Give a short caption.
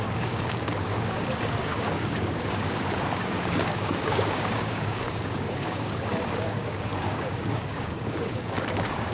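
Choppy sea water rushing and splashing against a moving boat, with wind noise and a low, steady motor hum underneath. Louder splashes surge up a few times.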